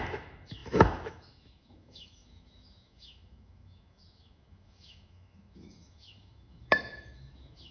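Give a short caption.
Knife chopping fruit on a wooden cutting board.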